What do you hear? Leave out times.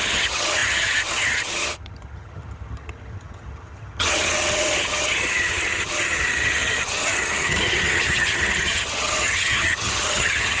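Handheld power grinder with an abrasive disc running against steel plate, a steady whine with scraping, grinding off mill scale.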